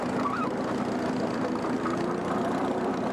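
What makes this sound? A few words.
locomotive engine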